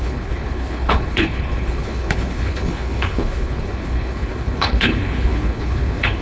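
Snooker balls clicking as shots are played: a sharp pair of knocks, cue tip on cue ball and cue ball on object ball, about a second in, and another pair about five seconds in. Fainter single knocks fall in between, over a low steady hall hum.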